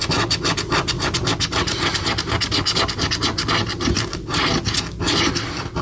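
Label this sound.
scratchcard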